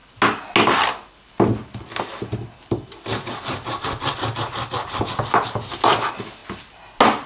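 Kitchen knife sawing back and forth through a partly frozen fish, which is still hard and resists the blade, with a run of fast scraping strokes in the middle. Several sharp knocks of the knife on the plastic cutting board come near the start and again near the end.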